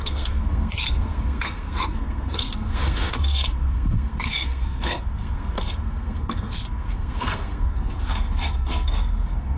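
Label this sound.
brick jointer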